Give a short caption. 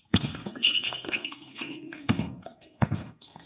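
Basketball bouncing a few times at uneven intervals on an outdoor concrete court, each bounce a sharp thud, with players' voices calling out in between.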